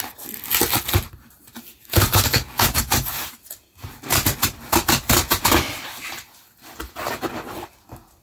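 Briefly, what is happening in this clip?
Packaging being torn and handled by hand.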